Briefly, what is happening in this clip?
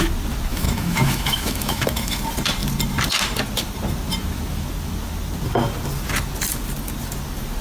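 Raw potato chunks tipped onto a parchment-lined tray of vegetables.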